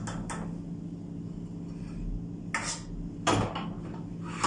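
Metal ladle clinking against a stainless steel pot and a glass jar as thick strawberry jam is spooned into the jar: a few light taps right at the start, then three sharper knocks in the second half.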